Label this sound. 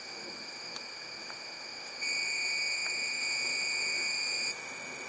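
tone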